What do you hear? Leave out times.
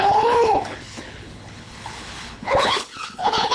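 Babies laughing hard in repeated belly laughs and giggles.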